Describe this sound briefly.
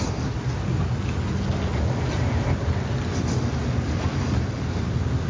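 Opening of a video trailer's soundtrack played over room loudspeakers.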